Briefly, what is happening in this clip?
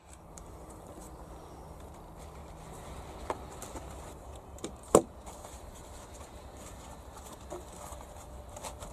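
Hand staple gun firing staples through plastic sheet into a wooden box.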